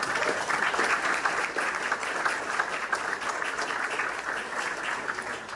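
An audience applauding, many hands clapping together in a dense patter that eases a little near the end.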